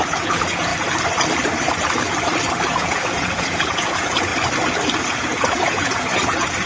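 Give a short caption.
A small, shallow stream running steadily: a faint, even babble of flowing water.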